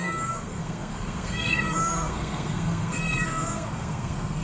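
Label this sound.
cat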